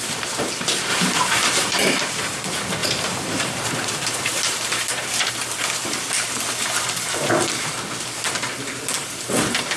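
Hushed meeting-room ambience with scattered small clicks and shuffling as people move about, a sharper click about two seconds in, and two brief soft murmurs later on.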